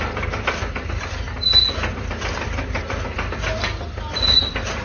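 Hand-cranked chaff cutter with a heavy spoked flywheel turning as it chops green fodder, creaking and knocking steadily, with a brief high squeak about every three seconds, twice.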